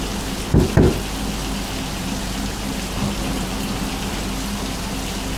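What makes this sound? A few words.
knocking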